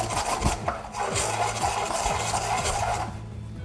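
Stilton and grape flatbread dough hissing in a hot frying pan, in two stretches with a short break about a second in, stopping abruptly about three seconds in.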